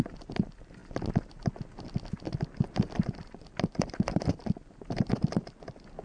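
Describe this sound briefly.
Mountain bike rattling and clattering down a rocky, gravelly trail.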